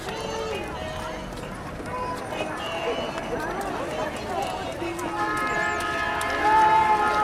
children's day in ub, everyone is walking to the amusement park